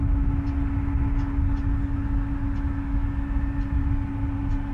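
Boeing 777-200's twin jet engines at idle thrust while the airliner taxis close by: a steady low hum with a few higher steady tones over a low rumble, not rising.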